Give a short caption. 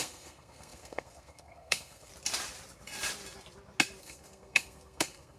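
A machete chopping at a wooden stake: about twenty sharp, irregular chops and knocks, with dry leaves rustling between them.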